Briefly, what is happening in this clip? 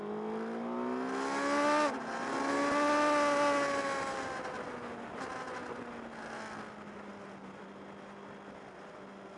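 Motorcycle engine revving hard through the gears, with sharp drops in pitch at each upshift. It eases back to a lower, steadier note through a long corner.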